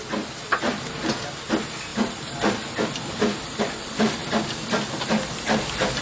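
Small two-foot-gauge Henschel narrow-gauge steam locomotive working under steam, its exhaust chuffing in a steady rhythm of about two and a half beats a second over a continuous hiss of steam.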